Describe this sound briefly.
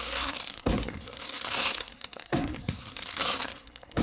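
Röder "Let's fetz!" firework battery firing.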